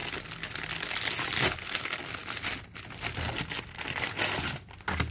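Clear plastic bag crinkling as it is handled, pulled open and a stack of card-backed packs is slid out of it, in irregular rustling spurts that ease off near the end.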